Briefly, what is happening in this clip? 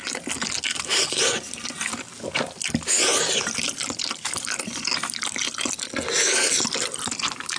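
Close-miked wet chewing and slurping of Jjapaghetti black-bean noodles with kimchi: many small wet smacking clicks.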